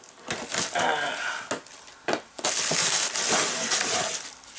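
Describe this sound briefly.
Packaging being unwrapped by hand: crinkling and rustling of bubble wrap and a padded paper mailer.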